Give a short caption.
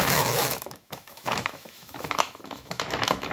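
Large paper sack of dry dog food crinkling and rustling as it is gripped and folded by hand.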